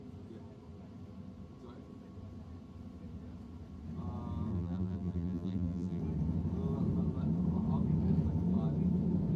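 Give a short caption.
Alstom Citadis Spirit light-rail train running along the track, heard from inside the car as a steady rumble.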